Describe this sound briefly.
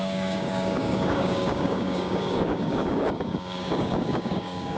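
Engine and propeller of a 1/3-scale Fokker DR1 triplane model running steadily in flight, its drone shifting slowly in pitch as the plane passes across the sky.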